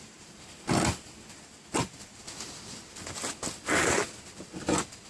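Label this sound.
knife on wood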